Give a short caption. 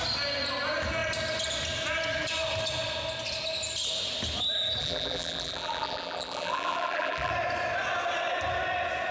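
Sounds of a basketball game in a large indoor hall: a basketball bouncing on the court and players' voices calling out.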